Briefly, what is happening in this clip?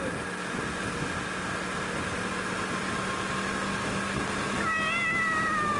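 Meowing.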